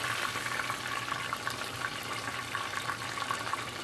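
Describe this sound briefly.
Chicken drumettes deep-frying in hot oil on their first fry: a steady sizzle with scattered crackles and pops.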